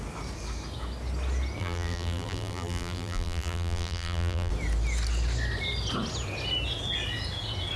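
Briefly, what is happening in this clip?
Irish Setter puppies and a cocker spaniel play-fighting.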